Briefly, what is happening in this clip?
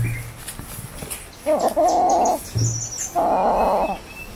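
Domestic chickens clucking in short, scattered calls, with thinner, higher chirps among them.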